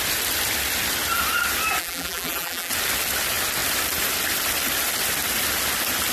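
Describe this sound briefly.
Heavy rain falling steadily, a constant even hiss of downpour.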